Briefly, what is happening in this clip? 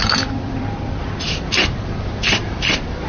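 Aerosol spray-paint can spraying in a series of short puffs, about a dozen.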